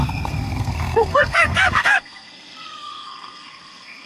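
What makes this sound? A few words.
animal calls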